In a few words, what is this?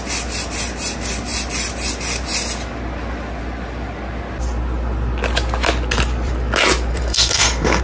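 foil pouch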